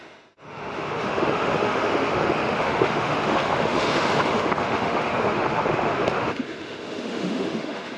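Water at a rolling boil in a Jetboil stove's cooking cup over its gas burner: a steady hissing rush with fine crackling bubbles. About two-thirds of the way through it drops to a quieter hiss.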